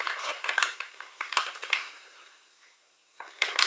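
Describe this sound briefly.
Crinkling and tearing of an MRE brownie pouch's plastic-and-foil packaging as it is ripped open and handled.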